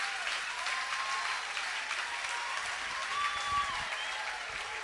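Live audience applauding, a dense patter of clapping, with scattered voices calling out from the crowd.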